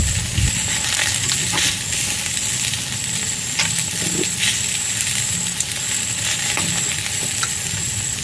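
Chicken sizzling faintly over a charcoal fire on a wire grill, with a few sharp clicks of metal tongs against the grill and steel bowls, the loudest about six and a half seconds in.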